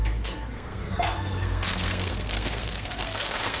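Plastic crisp packets rustling and crinkling as they are handled, over a low steady hum.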